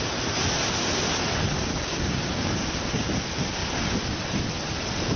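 Waterfall pouring down a steep rock slab close by: a loud, steady rush of water, with wind buffeting the microphone underneath.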